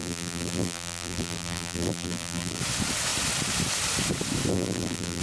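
Water rushing and splashing beneath a frozen waterfall into the open pool at its base, a steady hiss, with gusts of wind buffeting the microphone in low, uneven rumbles.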